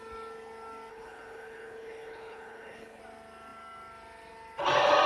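Rice husk baling machinery running with a steady hum. About four and a half seconds in, a loud rush of noise lasts under a second.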